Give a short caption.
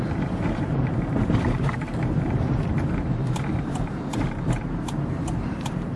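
Car driving slowly, its engine and tyre rumble heard from inside the cabin.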